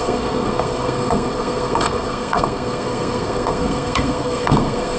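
A metal ladle stirring thick red chili sauce in a stainless steel bowl, clicking sharply against the bowl about twice a second in an uneven rhythm, over a faint steady hum.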